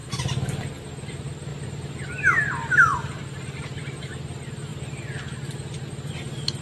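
A bird gives a few quick, downward-sweeping calls about two seconds in, over a steady low hum.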